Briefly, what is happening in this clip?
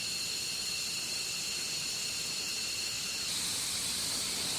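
Jet engines of taxiing F-22 Raptor and F-15E Strike Eagle fighters at low power: a steady high-pitched whine over a rushing hiss. The sound shifts abruptly a few times.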